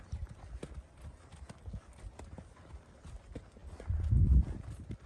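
Hooves of several saddled horses walking on a dirt trail, with irregular knocks of their steps. About four seconds in there is a louder low thump and rumble.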